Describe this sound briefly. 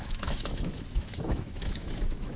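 Mountain bike ridden over a dirt trail: steady tyre rumble and wind noise on the microphone, broken by frequent short rattles and knocks from the bike over bumps.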